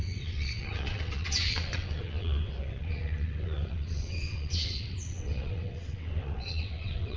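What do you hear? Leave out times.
Garden birds chirping and calling in short scattered notes over a steady low background rumble.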